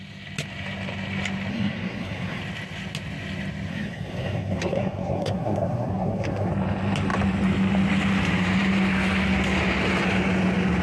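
A road vehicle's engine and tyres as it approaches and drives past, a steady hum that grows louder over several seconds and is loudest near the end. A few small sharp clicks are heard along the way.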